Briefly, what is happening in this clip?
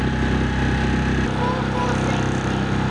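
Small 6 hp tiller outboard motor running steadily, pushing an inflatable dinghy along under way.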